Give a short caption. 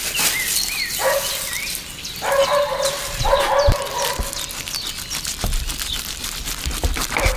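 Outdoor ambience with small birds chirping now and then, over scattered taps and knocks of a knife and wooden rolling pin on a wooden board.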